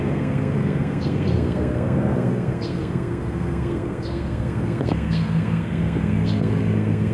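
Small birds chirping outdoors: short high notes in small clusters every second or so, over a low steady hum.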